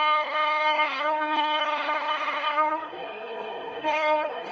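HO scale model locomotive's sound-decoder horn blowing two long blasts and then a short one, over the decoder's steady engine sound.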